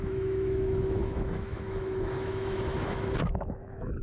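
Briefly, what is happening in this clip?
Motorboat running fast through choppy water: a steady engine hum under a rush of wind on the microphone and spray off the hull.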